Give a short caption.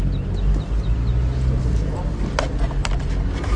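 An ITT Schaub-Lorenz Tiny 33 portable transistor radio being tried out by hand: a steady low rumble.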